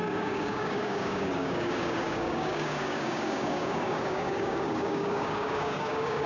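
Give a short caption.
Several dirt-track racing truck engines running hard at speed, continuous and loud. Their pitches rise and fall as the trucks pass.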